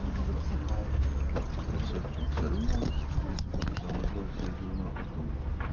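Background chatter of boat passengers over a steady low rumble, with a quick cluster of sharp clicks about two-thirds of the way through.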